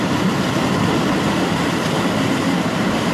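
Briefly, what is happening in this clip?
Fast tidal rapids rushing and breaking into a standing wave.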